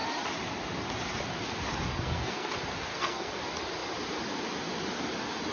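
Ocean surf washing steadily, with wind buffeting the microphone in low gusts, heaviest about one and a half seconds in.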